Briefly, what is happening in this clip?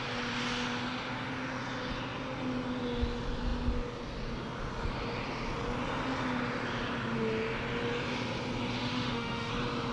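Self-propelled forage harvester chopping grass: a steady heavy engine drone over the whirr of the cutterhead and blower.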